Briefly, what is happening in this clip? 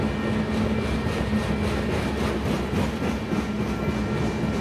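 Loaded covered hopper cars of a freight train rolling past: steel wheels clacking over the rails in a steady rhythm, with a faint steady high ringing tone over the rumble.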